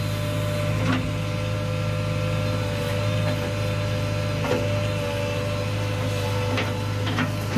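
JCB 3DX backhoe loader's diesel engine running steadily inside the cab while the backhoe digs, with a steady whine over it. A few sharp clanks, one about a second in, one around the middle and several near the end.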